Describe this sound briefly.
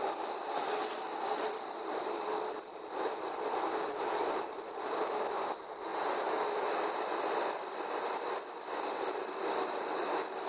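Steady, high-pitched chorus of night insects, crickets, running without a break, over a softer even rushing noise.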